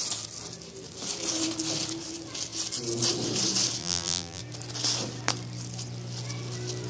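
Loose unhusked rice grains rustling and crackling under a kitten's paws as it walks and paws through the grain. A steady low hum comes in about three seconds in.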